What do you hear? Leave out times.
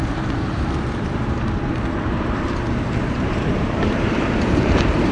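Highway traffic going by.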